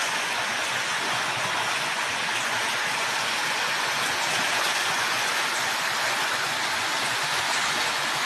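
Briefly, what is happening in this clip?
Shallow river running over a rocky gravel bed: a steady rush of water.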